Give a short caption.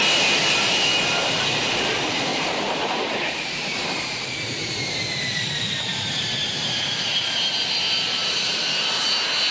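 An F-35B's F135 jet engine and shaft-driven lift fan running at hover power during a vertical landing: a steady jet noise with a high whine on top.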